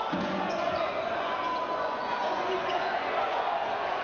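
Basketball game in an indoor arena: a steady hum of crowd voices in the hall, with the ball bouncing on the court and players calling out.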